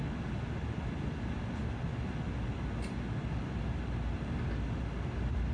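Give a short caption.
Cabin noise of a Tokaido Shinkansen kodama train pulling out of a station.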